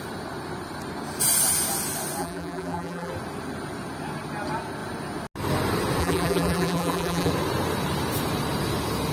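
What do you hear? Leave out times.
Diesel coach engines running.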